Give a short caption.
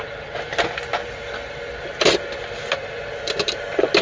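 Tools and small parts knocking and clicking as a hand rummages through a plastic toolbox: scattered sharp knocks.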